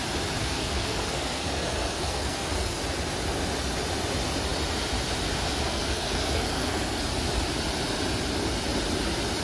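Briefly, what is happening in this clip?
Large waterfall in heavy rainy-season flow, a steady loud rush of falling water.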